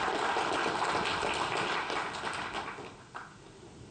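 Audience applauding, faint and dense, dying away about three seconds in.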